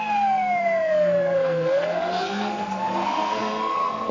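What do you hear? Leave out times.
Siren on a rally course car wailing as the car passes along the stage.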